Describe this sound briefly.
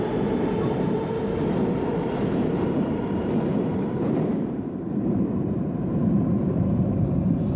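Moscow Metro train pulling out of the station.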